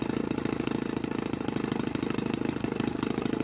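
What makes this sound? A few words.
outboard motor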